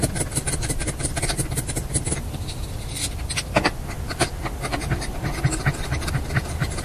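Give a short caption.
Wrench work on small nuts of a kayak pedal-drive spine: scattered light metal clicks and scraping as the nuts are loosened.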